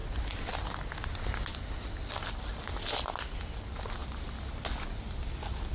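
A cricket chirping steadily, short high chirps about three a second, over footsteps crackling on the woodland floor; the loudest crackles come about three seconds in. A low steady rumble sits underneath.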